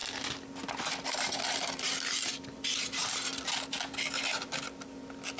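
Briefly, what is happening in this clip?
Plastic packaging crinkling and rustling in irregular bursts of crackles and clicks as clear zip bags and a foam box insert are handled.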